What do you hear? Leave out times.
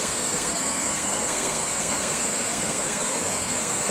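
Water of a small mountain river rushing and splashing over boulders and low cascades: a steady rushing noise.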